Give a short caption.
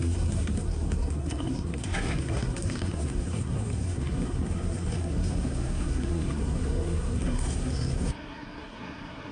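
Peterbilt 379 semi truck's diesel engine running loudly and steadily.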